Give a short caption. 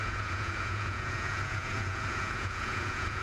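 Snowmobile running at speed along a packed snow trail.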